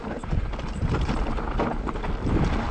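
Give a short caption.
Mountain bike descending a rough rocky trail: tyres crunching and knocking over rocks and gravel, with the bike rattling in dense, uneven clatter over a low rumble.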